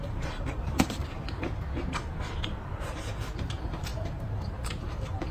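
Close-miked eating sounds: chewing and wet mouth clicks in an irregular patter, with one louder sharp click about a second in, over a low steady hum.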